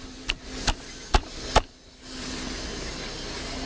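Five sharp clicks about half a second apart around a toy train set on its plastic track, followed by a faint steady hum.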